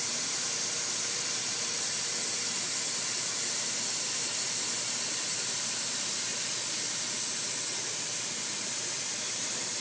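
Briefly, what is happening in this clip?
Komo CNC router running, its spindle routing a moulded profile along the edge of a curved wooden headboard piece. It gives a steady, loud hiss throughout, strongest in the high range.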